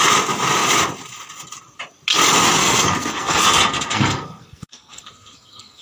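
Corrugated roofing sheet scraping and rattling against a wooden frame as it is pulled down. There are two long stretches of noise: one at the start lasting about a second, and a second that begins abruptly a little over one and a half seconds in and lasts about two seconds.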